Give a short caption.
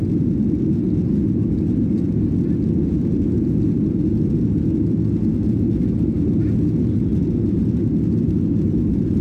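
Jet airliner cabin noise while the plane speeds along the runway: a loud, steady low rumble of engines and wheels, heard from inside the cabin.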